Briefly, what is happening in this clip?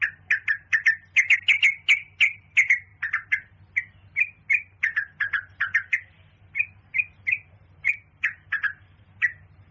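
Yellow-vented bulbul calls from a lure recording.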